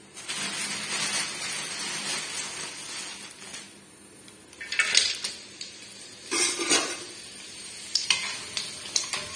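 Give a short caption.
Cassava strips sizzling in hot oil in a wok, with clinks and scrapes of a wire spider strainer against the metal.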